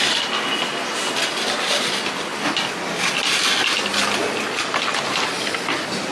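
Glass cutter scoring a green wine bottle as it is turned by hand on a roller jig: a scratchy hiss with small crackling clicks, louder in two stretches, once near the start and again about three and a half seconds in.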